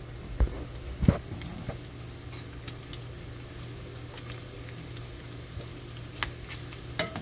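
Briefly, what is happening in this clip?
Smoked bacon strips frying in their own fat in a nonstick pan over medium heat: a steady sizzling hiss with frequent sharp crackles and pops. A few louder knocks come as metal tongs turn the strips.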